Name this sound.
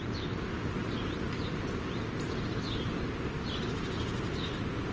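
chirping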